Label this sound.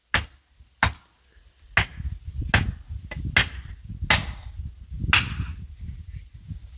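pickaxe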